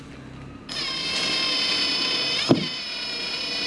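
Cordless drill-driver running at a steady whine for about three seconds, driving a screw into an inflatable boat's transom to fix a sonar transducer bracket. It starts about a second in, with one short knock partway through, and stops at the end.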